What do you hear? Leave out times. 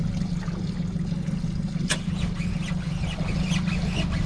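Small fishing boat's engine running steadily, with water splashing and lapping against the hull.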